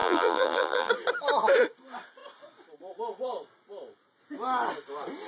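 Boys laughing hard in quick, loud bursts for about two seconds, then quieter laughter and voices.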